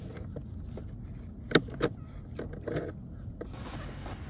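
A few sharp clicks and knocks over a steady low rumble, two of them close together about two seconds in and loudest.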